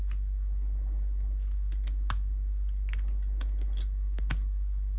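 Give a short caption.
Sharp, irregular clicks and ticks of steel tweezers picking at the small metal and plastic parts of a miniature variable capacitor being taken apart.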